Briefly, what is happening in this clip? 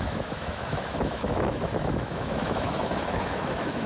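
Freight cars of a CN freight train rolling past: a steady rumble of steel wheels on rail, with many quick clicks and knocks from the wheels and couplings.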